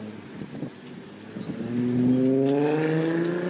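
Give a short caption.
Car engine accelerating as the car pulls away.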